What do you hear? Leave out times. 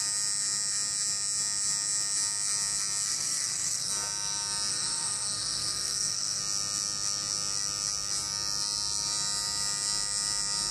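Electric hair clipper switched on with a click and buzzing steadily as it trims around the ear and neckline.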